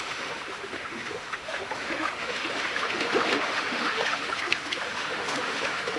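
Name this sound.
water waves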